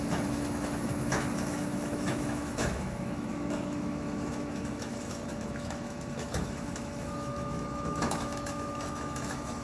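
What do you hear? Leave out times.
Rear-loader garbage truck idling with a steady hum, with scattered knocks and clatters as broken sofa pieces and cardboard are handled in its bulk tipping cart.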